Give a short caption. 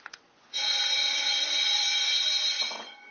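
Wheelock electric bell ringing in two bursts.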